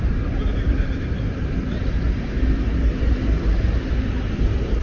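City street background noise: a steady low rumble of passing traffic.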